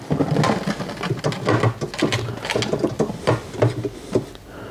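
Hands placing blackberries onto a mesh-lined plastic food-dehydrator tray: a quick, irregular run of light taps and clicks that stops shortly before the end, leaving a faint steady hum.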